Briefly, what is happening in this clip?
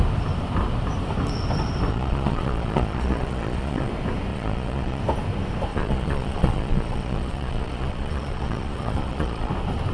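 Passenger train running along the line, heard from an open carriage window: a steady rumble of wheels on rail with clickety-clack over the joints.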